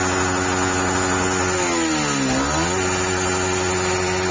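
Yamaha R15 V3's 155 cc single-cylinder engine idling steadily. Its pitch dips about two seconds in and comes back up a second later.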